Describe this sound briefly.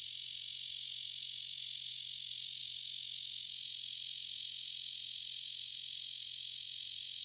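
Male lyric cicada (Neotibicen lyricen) singing one long, high-pitched buzz that does not pulsate.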